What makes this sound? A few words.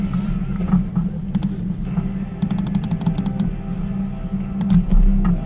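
clicking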